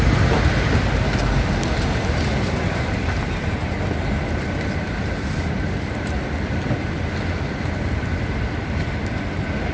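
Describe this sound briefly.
Steady city street traffic noise: a continuous low rumble of vehicles running along a busy road.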